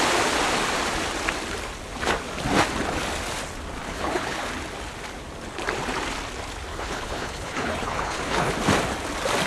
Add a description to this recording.
Sound of the waves, Small port, Pat tide dock, Zoom H6 +Rode NT4